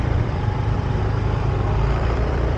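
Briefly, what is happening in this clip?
Honda Beat scooter riding steadily through town, its engine running under a constant low rumble of wind and road noise on the chest-worn camera.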